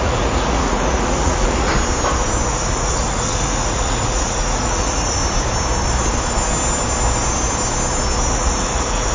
Soundscapes > Nature
Cicadas Distant
Field recording of distant cicadas
Bug, Cicada, Day, Natural, Nature, Recording, Summer